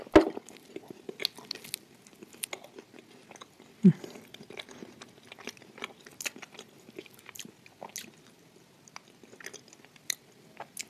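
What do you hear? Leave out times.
A woman biting and chewing crunchy lumps of dry clay, with sharp cracks and crunches scattered irregularly through the chewing.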